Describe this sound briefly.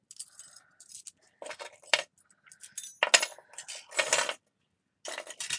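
Metal skeleton key charms clinking and jangling against one another as a pile is handled and spread out by hand, in irregular clusters of clinks.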